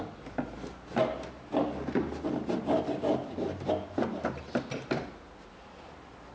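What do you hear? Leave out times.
Plastic air filter housing cover of a 2007 Chevrolet TrailBlazer being worked loose and lifted off: a run of knocks and scraping rubs of hard plastic.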